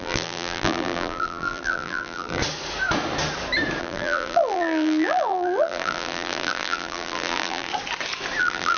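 Poodle puppy whimpering: many short, high whines, with two longer whines that rise and fall about four and a half seconds in. Shredded-paper bedding rustles underneath.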